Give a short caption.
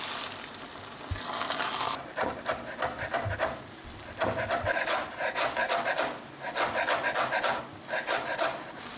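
Shredded cabbage and mushrooms sizzling in a frying pan, stirred with a wooden spatula.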